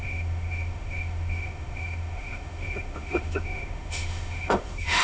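Crickets chirping steadily at night, an even pulse of about two or three chirps a second. A single sharp click sounds about four and a half seconds in, followed by a brief hiss.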